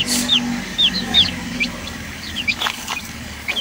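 Chicks about two weeks old peeping in a group: many short, high peeps, several a second, each falling slightly in pitch.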